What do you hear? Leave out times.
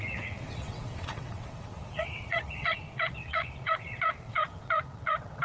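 Wild turkeys gobbling in several bursts.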